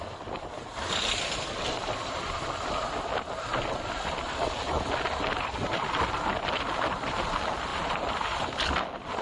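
Wind buffeting the microphone on the move, over a steady low rumble, with a few brief knocks.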